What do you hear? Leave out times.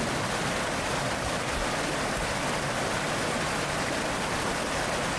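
Water rushing and splashing down the rocky cascades of a small waterfall on a woodland creek, as one steady loud rush.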